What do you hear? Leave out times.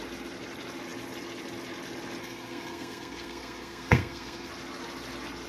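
Fish steaks simmering in melted butter in a frying pan.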